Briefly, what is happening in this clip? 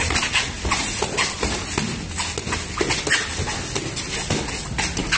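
Boxing gloves slapping and feet shuffling and scuffing on concrete during sparring: a quick, irregular run of sharp knocks.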